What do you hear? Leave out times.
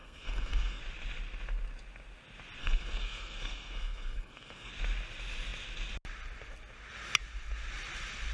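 Mountain bike descending a loose dirt trail at speed: wind buffets the helmet camera's microphone in gusts over a steady hiss of tyres on dirt and gravel. A few sharp knocks and rattles come from the bike over bumps.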